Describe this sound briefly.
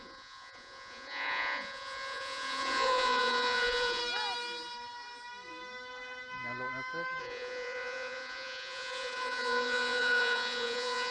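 Small electric remote-controlled model plane in flight.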